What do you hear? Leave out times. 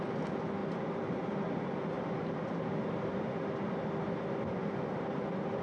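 Airbus A321 jet engines heard from inside the passenger cabin, a steady rushing noise with a whine at taxi power.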